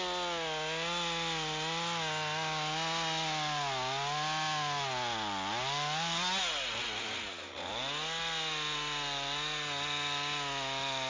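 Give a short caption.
Husqvarna two-stroke chainsaw cutting through a fallen log at full throttle.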